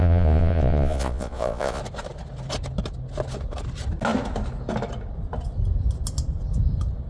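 Scattered sharp clicks and knocks of tools and filter parts being handled during a filter change on a truck, over a low rumble that is loudest in the first second.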